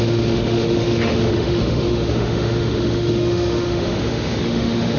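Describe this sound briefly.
Hydraulic scrap metal baler's power unit running with a steady mechanical hum as its ram pushes a compressed bale of metal scrap out of the chamber.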